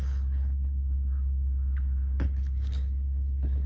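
A steady low hum with a few faint knocks scattered through it.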